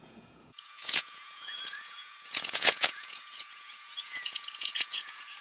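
Crinkling and rustling of a sound-deadening sheet as its backing liner is peeled off and the sheet is pressed by hand onto a car door panel. The sound comes in irregular bursts starting about half a second in and is loudest around two and a half seconds in. A faint steady high tone runs underneath.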